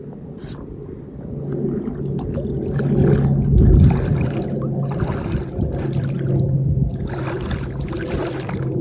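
Small waves lapping and splashing at the water's edge in several washes of about a second each. Under them runs a steady low hum, and a low thump of wind on the microphone comes about three and a half seconds in.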